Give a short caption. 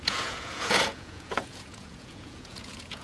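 Cordless drill spinning a hole saw through an aluminum panel sandwiched between plywood sheets.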